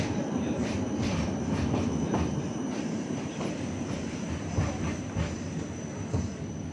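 Tram running along street track, heard from on board: a steady rumble of wheels on rails with irregular clicks from the track, and a thin high tone held throughout.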